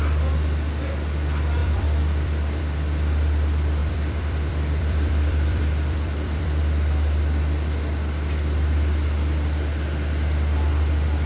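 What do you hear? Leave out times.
Steady low hum of a diesel express train standing at a station platform.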